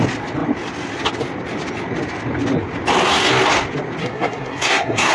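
A handheld power drill runs in three short bursts: one of about a second, then two brief ones near the end, with lower clatter of work between them.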